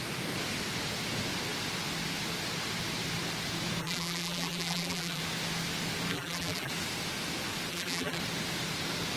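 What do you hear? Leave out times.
Blast furnace cast house during hot-metal tapping: a loud, steady rushing noise as molten iron streams out and throws sparks.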